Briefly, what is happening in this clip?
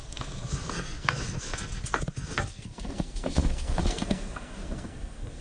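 Irregular clacking footsteps on stone steps mixed with knocks and rattles from a road bike being handled, over a low rumble.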